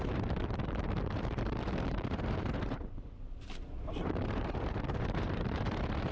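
Loud wind buffeting the microphone over the rumble of a Suzuki Grand Vitara driving off-road. The noise drops away for about a second, around three seconds in.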